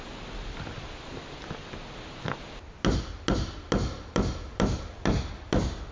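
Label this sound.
hammer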